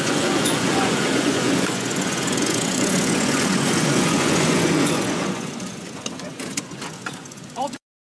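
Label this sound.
jeep engine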